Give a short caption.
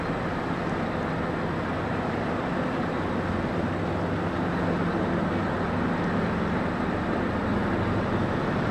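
The MV Quinsam car ferry's engines run as it moves slowly into its slip.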